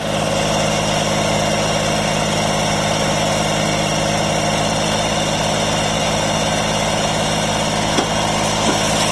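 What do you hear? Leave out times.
Kubota BX25D compact tractor's three-cylinder diesel engine running steadily while the backhoe is operated, its note shifting slightly a few times.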